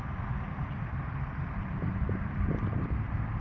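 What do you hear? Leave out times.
Steady road traffic: a low engine drone under a constant hiss of passing vehicles.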